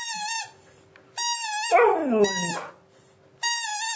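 A squeaky light-up toy ball squeezed by hand gives four short, high squeaks. About two seconds in, the Siberian Husky answers with a howl that slides down in pitch.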